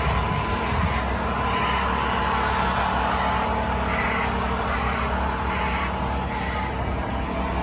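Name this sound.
motor grader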